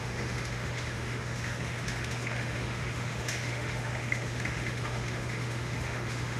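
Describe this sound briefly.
Steady trickle of running water with a constant low hum beneath it, and a few faint small ticks.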